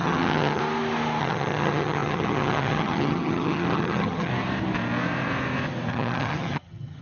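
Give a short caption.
Four-wheel-drive engines revving hard on a steep, rutted sand climb, with tyres spinning and throwing dirt.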